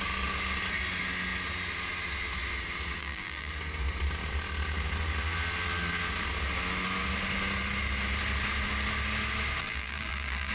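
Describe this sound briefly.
Go-kart engine heard from on board, its pitch rising as it accelerates and falling as it slows for corners, over wind buffeting on the microphone.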